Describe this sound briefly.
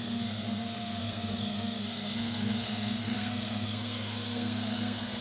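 Homemade multirotor drone's electric motors and propellers buzzing steadily in flight, with a thin high motor whine above the hum.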